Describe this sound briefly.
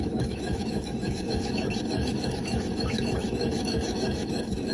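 A metal spoon stirring soy-sauce marinade with sugar and sesame seeds in a ceramic bowl, scraping steadily against the bowl.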